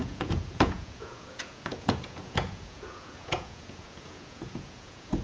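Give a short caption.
Clear plastic pet-door flap (a Pet Kuguru) clacking and rattling in its frame as a cat pushes at it with its head.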